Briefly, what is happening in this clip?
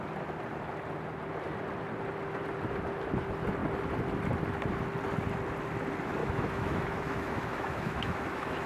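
Small boat's motor running steadily under way, with water rushing along the hull.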